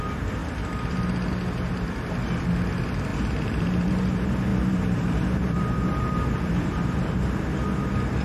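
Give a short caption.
Construction site ambience: heavy truck engines running with a steady low rumble. A reversing alarm beeps in several runs of short repeated pulses, and a few sharp clanks come through.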